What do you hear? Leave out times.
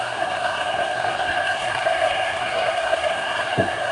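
Espresso machine brewing a shot: a few clicks as the portafilter is locked into the group head.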